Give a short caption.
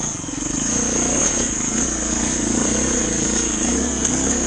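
Dirt bike engine running and revving under load on a rocky uphill climb, the pitch rising and falling with the throttle.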